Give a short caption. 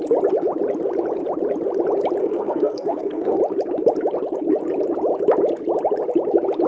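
Air bubbles streaming steadily through aquarium water: a continuous, rapid crackle of many small bubble pops, fairly low-pitched, with no let-up.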